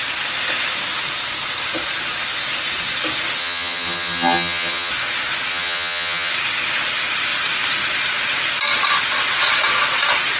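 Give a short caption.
Chicken pieces searing in a skillet, sizzling steadily as they brown.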